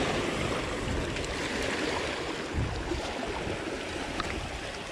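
Steady rushing wash of sea water, easing slightly, with a few faint ticks.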